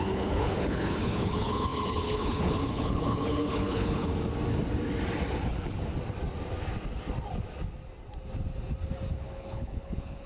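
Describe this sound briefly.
Class 376 Electrostar electric multiple units accelerating away from the platform: the traction motors whine in several tones that rise steadily in pitch as the train gathers speed, over the rumble of wheels on the rails.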